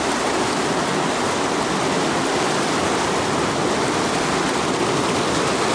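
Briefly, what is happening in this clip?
River rapids: whitewater rushing over and around boulders, a steady, unbroken rush of water.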